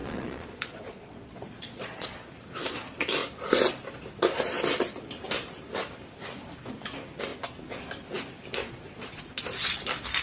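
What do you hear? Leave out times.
Close-up eating sounds: a man chewing and crunching food in irregular clusters, with the wet squish of water-soaked rice (pani bhat) being mixed and squeezed by hand on a steel plate.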